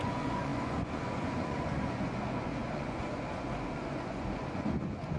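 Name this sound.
diesel train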